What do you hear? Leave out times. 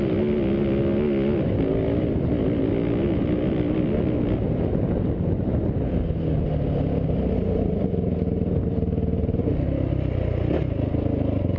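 Sport ATV engine running hard as the quad is ridden over a dirt track, its revs rising and falling as the throttle works, with rattling from the machine over the bumps.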